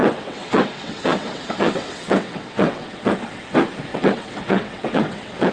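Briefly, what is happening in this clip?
Steam locomotive Normandy, a small LSWR B4 0-4-0 tank engine.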